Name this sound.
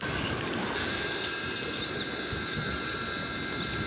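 pouring water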